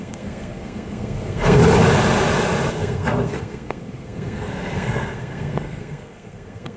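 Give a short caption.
Sea waves washing into a rocky gully.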